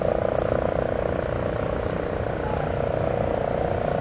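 Frogs calling at night: a steady, rapidly pulsing low trill that runs on without a break.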